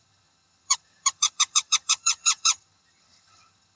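Predator-call squeaks: about ten short, high, evenly spaced squeaks in quick succession over roughly two seconds, starting about half a second in, made to draw in or stop a fox.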